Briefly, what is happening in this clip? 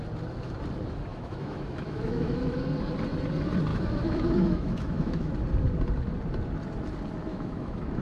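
72 V electric motor of a Kawasaki KX 85 dirt bike converted to electric, whining as the bike is ridden: its pitch rises and falls with speed.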